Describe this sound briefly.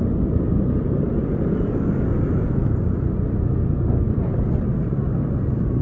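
Yamaha Aerox 155 scooter's single-cylinder engine running steadily under way in city traffic, a loud low drone.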